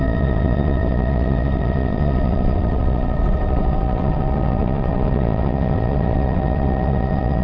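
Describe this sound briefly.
Bell 206 JetRanger helicopter in flight, heard inside the cockpit: steady turbine whine over the dense rotor and transmission noise.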